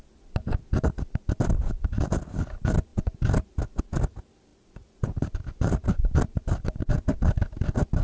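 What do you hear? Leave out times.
Fingertips and fingernails scratching and rubbing quickly right on a handheld recorder's microphone capsules: a dense, fast run of scratchy clicks and rustles.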